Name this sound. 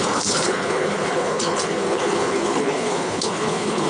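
water tap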